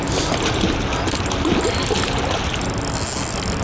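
Spinning reel clicking rapidly as a brown trout is played on the line.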